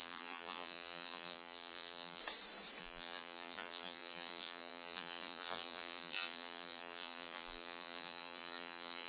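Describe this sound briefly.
Insect chorus, a steady high-pitched cricket-like trilling drone that never breaks.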